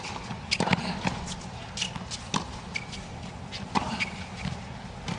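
Tennis ball being bounced and struck with rackets on a hard court during a point: a string of sharp pops and knocks, roughly every half second to a second.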